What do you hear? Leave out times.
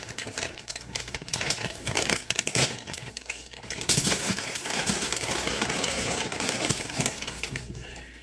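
Frozen hush puppies being poured from a plastic bag onto a cookie sheet.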